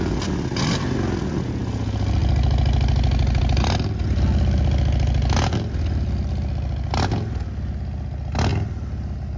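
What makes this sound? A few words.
motorcycle exhaust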